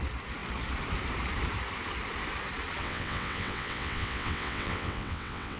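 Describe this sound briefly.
Plaza fountain jets splashing into a shallow pool.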